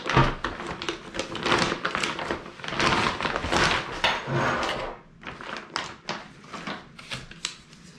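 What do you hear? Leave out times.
Thin clear plastic bag crinkling and rustling as a heavy coil of coaxial cable is worked out of it, with a couple of dull thuds among the crackles.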